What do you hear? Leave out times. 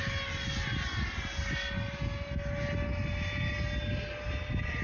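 70 mm electric ducted fan of an Art Tech MiG-15 RC jet whining at a steady pitch in flight, over a hiss that slowly sweeps up and down as the model moves overhead. Low gusts of wind rumble on the microphone.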